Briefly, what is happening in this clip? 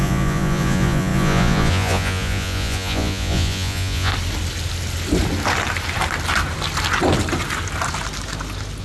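Chevrolet pickup truck's engine running as it pulls away towing a flatbed trailer loaded with a compact tractor.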